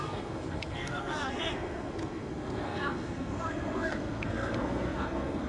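Players' voices calling and shouting across a football pitch, too distant to make out words, over a steady low rumble. A few sharp knocks are heard.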